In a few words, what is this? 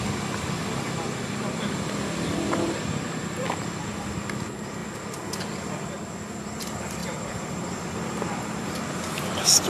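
vehicle engine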